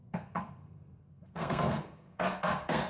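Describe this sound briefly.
Hands handling a small plastic electric fan and its loose wires: scattered clicks and knocks.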